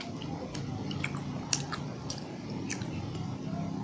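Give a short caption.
Chewing a mouthful of pancit canton instant noodles, with scattered short sharp clicks and smacks, over a steady low hum.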